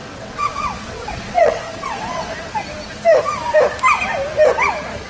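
Petit Basset Griffon Vendéen hounds yelping and whining in a string of short, high calls that slide down in pitch, coming irregularly and crowding together in the second half.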